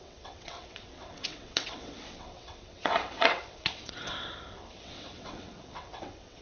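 Small clicks and taps of nail-stamping tools and plates being handled on a tabletop, with two louder knocks close together about two and a half seconds in.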